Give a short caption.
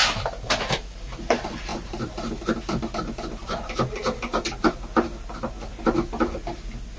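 Light clicks, knocks and rattles of hands working in an open dishwasher's wire racks, with a run of quick small clicks and a few short hissing rushes.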